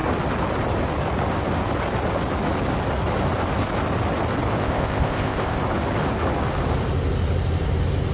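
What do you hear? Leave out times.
Open-cockpit biplane in flight: a 1940 Waco UPF-7's seven-cylinder radial engine and propeller droning steadily under loud wind rush.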